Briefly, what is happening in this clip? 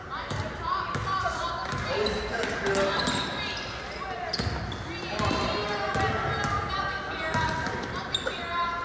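Basketball game in a gym: talking and shouting from spectators and players, with a basketball bouncing on the hardwood court.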